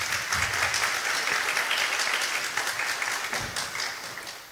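Audience applauding, starting suddenly and fading away near the end.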